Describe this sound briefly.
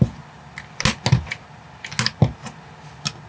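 LEGO-compatible plastic bricks clicking and snapping together as pieces are handled and pressed onto a plate.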